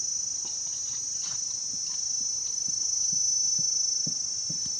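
Insects droning steadily at a high pitch, with soft, irregular squelches and scrapes of hands digging in wet mangrove mud.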